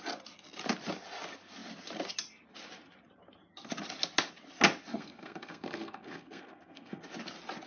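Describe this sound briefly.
A cardboard toy box with a plastic window being handled and opened by hand: irregular scraping, rubbing and crinkling.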